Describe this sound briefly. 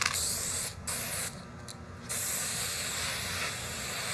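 Television static.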